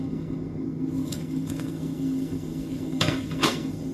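Bay leaves and whole spices tipped from a plate into hot oil in a cast-iron kadai, with two sharp clatters about three seconds in over a steady low hum.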